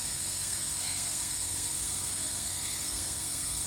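Steady hum with a high, thin whine from a Prusa i3 3D printer idling with its extruder cooling fans running, with a short click just before the end.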